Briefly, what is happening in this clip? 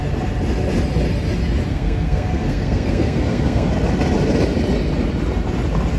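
Freight train cars rolling past close by.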